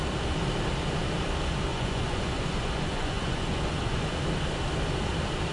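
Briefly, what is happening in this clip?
Steady cockpit noise of an Airbus A320 taxiing at walking pace with both engines at idle: an even low rumble under a constant hum with a few thin steady high tones.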